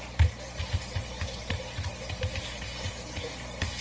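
Playing cards being handled on a tabletop: one sharp knock about half a second in, then light irregular taps and clicks.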